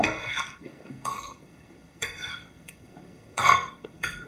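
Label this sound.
fork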